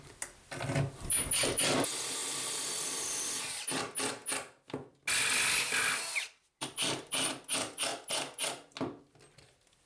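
Power drill run in bursts: a few quick blips, two steady runs of a second or so, then a string of short trigger pulses about four a second, each with a high motor whine, fastening a plastic toilet flange to a tile floor.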